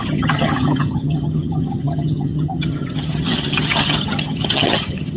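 Water splashing and trickling around a gill net full of live fish, with a few sharper splashes near the end.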